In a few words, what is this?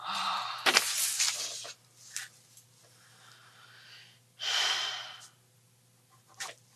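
breathing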